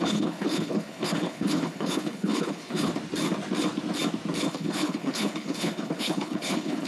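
Socket-wrench ratchet clicking in quick back-and-forth strokes, about three a second, loosening the bolts that hold the compressor to the base pan of a Trane heat pump condensing unit.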